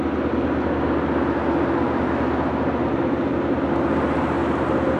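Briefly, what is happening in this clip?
Two EMD GP38-2 diesel locomotives, each with a 16-cylinder 645 engine, working hard at full throttle (notch 8) upgrade with a heavy freight. The steady engine drone grows louder as they approach.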